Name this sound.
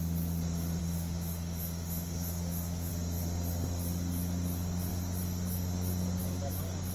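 insects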